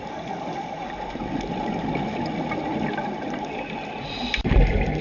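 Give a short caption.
Underwater sound from a camera in its housing: a steady low rush of water.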